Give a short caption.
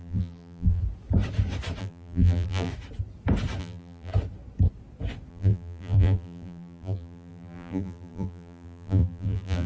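Palms rolling soft rice-cake dough into long ropes on a wooden cutting board: a dry rubbing broken by light knocks of the hands on the wood.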